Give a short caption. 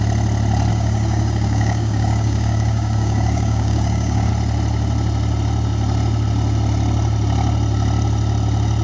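Swaraj tractor's diesel engine running steadily at a constant pitch, working under load while pulling a rotavator on cage wheels through a flooded paddy field.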